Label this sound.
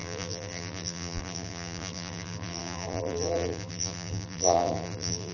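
fishing reel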